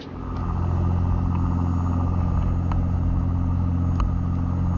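Dive boat's engine running under way, a steady low drone with water rushing past the hull; it swells up over the first second, then holds even.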